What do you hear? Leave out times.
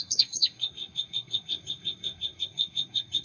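White-headed munia singing.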